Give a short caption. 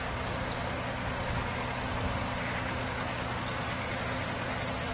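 Steady outdoor background at a closed level crossing: a low even hum under a faint hiss, with a few brief high bird chirps.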